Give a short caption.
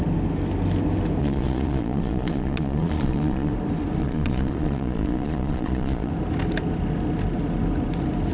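Steady low rumble of a car's engine and tyres heard from inside the cabin while driving slowly, with scattered small clicks and rattles.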